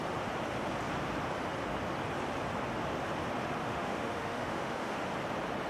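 River water rushing steadily, an even noise with no breaks.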